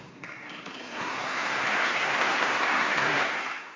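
Audience applauding, swelling over the first second or so, holding, then fading out near the end. A single sharp knock sounds right at the start.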